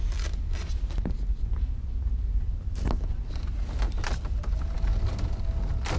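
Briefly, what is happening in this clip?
Handling noise from a handheld camera.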